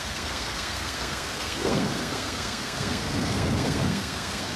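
Heavy rain pouring down steadily, with low rumbles of thunder swelling about two seconds in and again around three to four seconds in.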